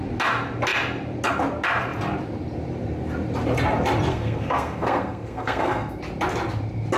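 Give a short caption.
A series of sharp knocks, like hammering, at an uneven pace.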